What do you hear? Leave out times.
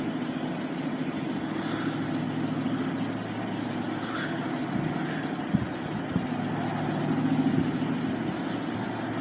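A steady low engine hum.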